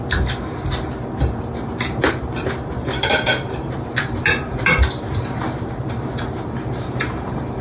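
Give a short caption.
A metal spoon clinking and scraping against plates and bowls at a dinner table, in scattered sharp clinks.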